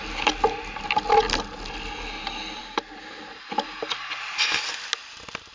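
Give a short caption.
Bicycle rolling over a gravel track, with tyre crunch and a steady clattering rattle from the bike and its mounted camera, full of small knocks.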